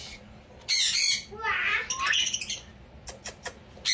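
Pet parrot squawking: a harsh, loud squawk about a second in, then softer chattering, and a few quick clicks near the end.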